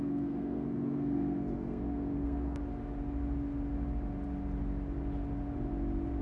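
Steady low drone of a dark ambient horror-film underscore: a deep rumble with a few held tones and no beat.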